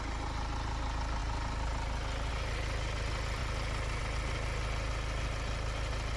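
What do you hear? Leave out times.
Diesel engine of an Iveco 72C17 truck running steadily.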